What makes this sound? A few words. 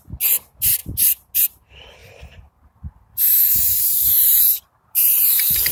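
spray can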